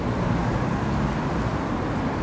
City ambient 02
ambience, Budapest, street